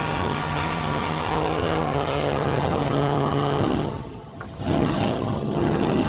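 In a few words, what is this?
car engine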